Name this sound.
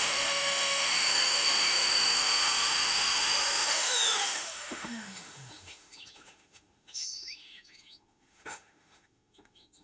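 router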